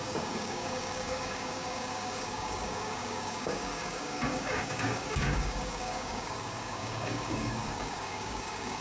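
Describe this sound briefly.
Several knocks and clicks of a toilet lid and cubicle door being handled in a small tiled cubicle, over a steady hiss.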